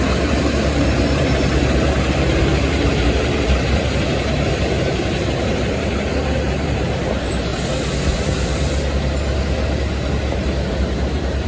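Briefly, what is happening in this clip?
City bus engines running at idle close by: a steady low hum.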